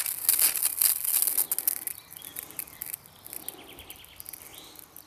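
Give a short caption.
Mains water sputtering and hissing out of the Güde GHD-225 pressure washer's spray lance with the motor off, as trapped air is bled from the hose and pump.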